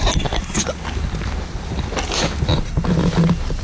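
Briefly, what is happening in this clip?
Jobsite background on a drywall job: many sharp knocks and clatters over a steady low rumble, with a few short, indistinct voices.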